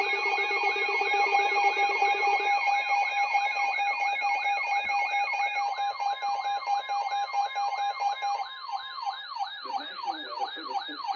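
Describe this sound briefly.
Several NOAA weather alert radios sounding their alarms at once for a special marine warning. Rapid warbling siren-like tones are layered over steady beeping tones.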